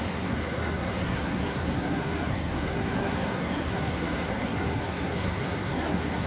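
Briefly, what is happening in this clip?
Draw frames and other spinning-mill machinery running together: a loud, steady mechanical din with faint steady hums underneath.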